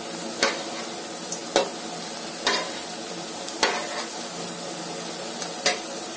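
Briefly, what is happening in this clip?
Cabbage pakoras sizzling as they deep-fry in hot oil in a wok, with a steady hiss.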